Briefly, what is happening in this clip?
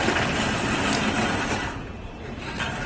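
Manual pallet jack carrying a loaded crate, its wheels rolling and rattling over the truck's metal tail-lift plate and concrete.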